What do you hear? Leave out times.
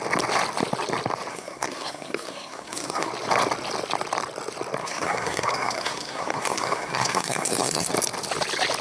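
Underwater clicking and crackling as crabs pick and tear at bait inside a crab trap, with a steady wash of water noise behind; the sharp clicks come thick and irregular.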